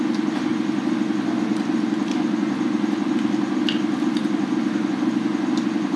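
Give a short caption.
A loud, steady mechanical hum with a fine even flutter, with a few faint clicks of hands eating from steel plates.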